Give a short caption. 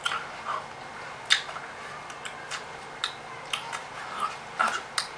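A person's breathy vocal sounds and mouth clicks in short, scattered bursts, without clear words.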